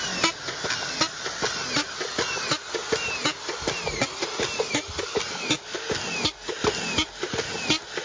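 Muro stand-up auto-feed screwdriver driving 2.5-inch deck screws from a collated coil into deck boards in rapid succession, about two screws a second. Each one comes with a sharp clack as it seats and a short falling whine from the motor.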